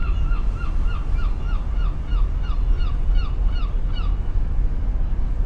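Harbour ambience: a bird calls a rapid series of short, harsh notes, about three a second, each dipping in pitch, slowing slightly and stopping about four seconds in. A steady low rumble runs beneath it.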